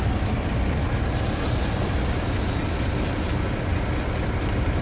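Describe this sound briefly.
Scania R tractor unit's diesel engine idling steadily.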